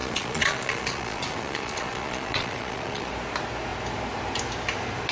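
A handful of faint, irregular clicks of a fork knocking against the side of a bowl as onion rings are turned in batter, over a low steady hum.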